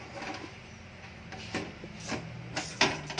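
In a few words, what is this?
computer case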